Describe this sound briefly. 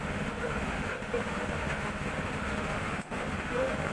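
Small stationary petrol engine running steadily at a constant speed.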